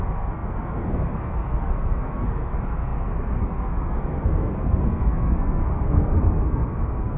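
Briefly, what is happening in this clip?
Approaching thunderstorm.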